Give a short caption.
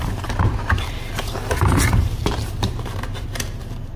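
Clear plastic clamshell packaging crackling and clicking as it is pulled apart and the printed card insert is slid out.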